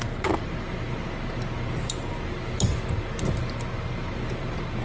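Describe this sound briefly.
Scattered light metallic clicks and taps as a T30 Torx bit and loosened screws work at the metal fuel filter housing lid, over a faint low steady hum.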